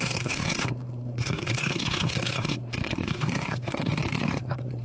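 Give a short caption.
A knife blade scraping along a Lee Enfield rifle's wooden stock in repeated short strokes, shaving off softened cosmoline and old finish.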